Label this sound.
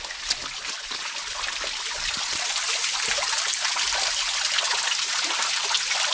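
stream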